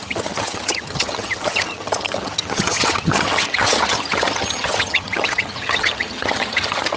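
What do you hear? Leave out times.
A duckling peeping over and over as it follows a person's footsteps on pavement.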